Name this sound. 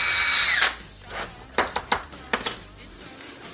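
electric drill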